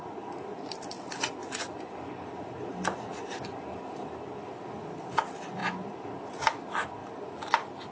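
Kitchen knife slicing through ham on a bamboo cutting board, the blade knocking the board in irregular sharp taps: a quick cluster about half a second in, then single knocks through the second half.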